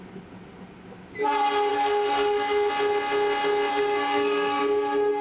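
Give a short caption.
A quieter steady rumble.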